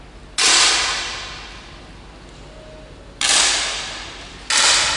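Three 10 m air rifle shots, each a sharp pop followed by an echo that dies away over about a second. The first comes about half a second in, and the other two come close together near the end.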